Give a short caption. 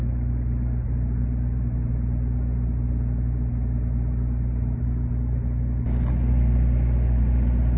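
Shielded metal arc welding with a 7018 low-hydrogen rod.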